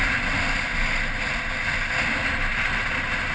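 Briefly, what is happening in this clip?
Motorcycle riding at a steady pace, heard from a camera mounted on the bike: the engine running under a heavy, steady rush of wind noise on the microphone.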